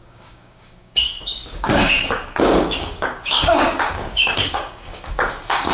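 Table tennis rally: the celluloid-type ball being struck by rubber-faced rackets and bouncing on the table, in a fast, irregular string of sharp knocks starting about a second in, one hard hit louder than the rest.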